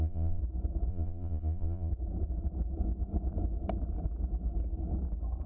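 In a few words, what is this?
bicycle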